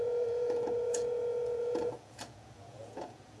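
Telephone ringback tone: one steady two-second ring heard through a phone's speaker while a call rings at the other end. A few short sharp clicks follow as slime is kneaded by hand.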